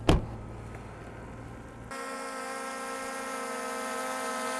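A sharp knock over a low hum, then from about two seconds in the Skydio 2 drone's propellers whine steadily, growing slightly louder as it hovers close overhead to be caught by hand for landing.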